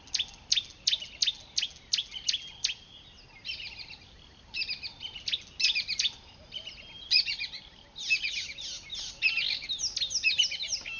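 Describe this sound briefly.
High-pitched chirping calls in quick runs, many of them short falling notes, coming and going throughout.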